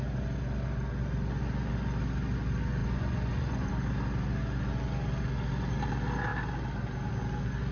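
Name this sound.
plate compactor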